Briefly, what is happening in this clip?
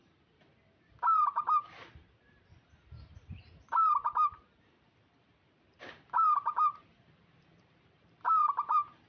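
Zebra dove (perkutut) calling.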